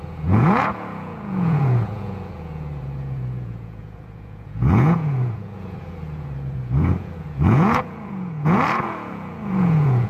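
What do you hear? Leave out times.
Two BMW M3 S65 4.0-litre V8s revved at standstill for an exhaust comparison: first an E93 M3 Cabrio with an Eisenmann rear silencer, blipped several times.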